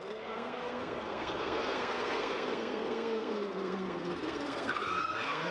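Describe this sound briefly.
Hyundai i20 WRC rally car's 1.6-litre turbocharged four-cylinder engine driven flat out, revving up and dropping again and again through gear changes as the car is thrown into slides, with tyre squeal.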